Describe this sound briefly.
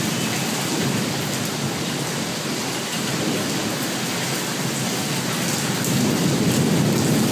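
Steady rain falling on paving and buildings: an even hiss with fine ticks of individual drops striking.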